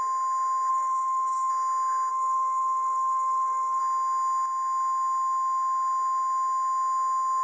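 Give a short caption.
Emergency Alert System attention tone for a tornado warning.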